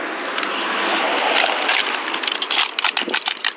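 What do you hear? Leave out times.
Staffordshire bull terriers and a Patterdale terrier growling in play as they tug at a plastic bottle between them.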